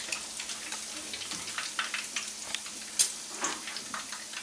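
Milk-and-egg-soaked bread slices (torrijas) frying in hot oil in a pan: steady irregular crackling and popping of the oil, with a sharper click a little past the middle as a metal slotted spatula turns and lifts a slice.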